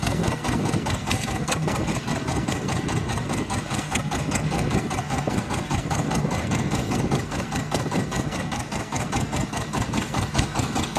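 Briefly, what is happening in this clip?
A small fishing boat's engine running steadily at low speed, an even fast chugging.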